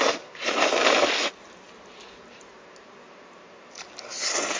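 A person slurping instant noodles through the lips: two slurps close together at the start, then a quiet gap and one more slurp near the end.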